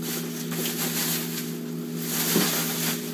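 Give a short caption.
Thin plastic bag rustling faintly in short bursts as it is pulled off a flat-screen TV.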